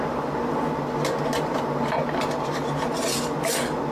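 Metal screw band of a Ball canning jar clinking and scraping against the glass jar as it is set on the rim and turned: a few light clicks, then a longer scrape near the end.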